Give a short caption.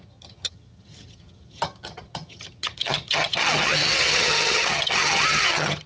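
Power drill-driver driving screws into the underside of a mirror cabinet: scattered knocks and clicks of handling.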